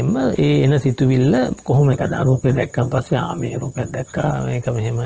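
A man talking without a break in a sermon-style monologue in Sinhala, close to a clip-on microphone.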